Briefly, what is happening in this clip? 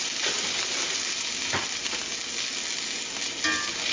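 Red snapper fillet searing in hot oil in a cast-iron skillet: a steady sizzle with scattered pops and the clicks of metal tongs against the pan.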